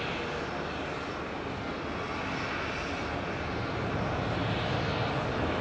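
Airliner jet engines running: a steady rushing roar with slow swells in its hiss.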